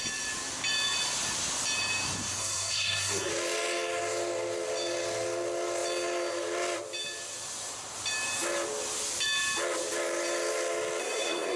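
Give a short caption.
1920 ALCO 2-6-0 Mogul steam locomotive, Everett Railroad No. 11, blowing its steam whistle for a road crossing.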